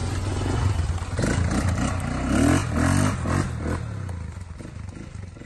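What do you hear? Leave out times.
KXD 200 cc ATV engine revving as the quad accelerates over rough dirt trail.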